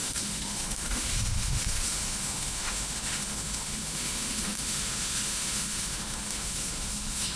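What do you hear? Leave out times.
Salmon steaks sizzling on a hot oiled wire grill grate over charcoal as they are laid down, a steady hiss with a few faint clicks.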